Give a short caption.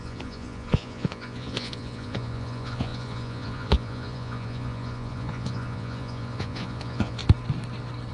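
Reef aquarium running: a steady low hum with water trickling and bubbling, and scattered sharp clicks and pops.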